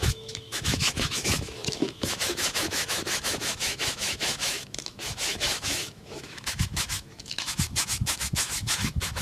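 Shoe brush scrubbing a leather shoe in quick back-and-forth strokes, about six a second. The bristles rasp on the leather and the rubber sole, with a few brief pauses between bouts.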